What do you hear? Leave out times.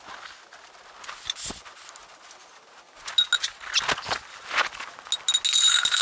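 Steel radius rod of an early Ford back axle being set in place on the axle and torque tube rig: a run of metal clanks and scrapes with a ringing tone.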